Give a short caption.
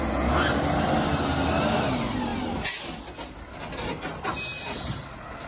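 Mack garbage trucks with Curotto-Can automated arms picking up and tipping wheeled carts. The diesel engines rev up and down as the hydraulic arms work, with knocks of the carts and several short hisses of the air brakes.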